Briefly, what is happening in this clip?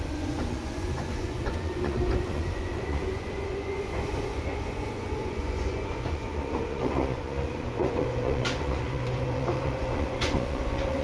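Seibu 2000 series electric train pulling away and accelerating, heard from inside the car.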